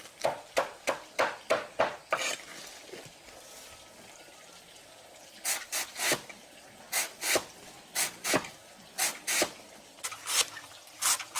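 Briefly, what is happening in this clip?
Knife chopping through banana tree stem against wood.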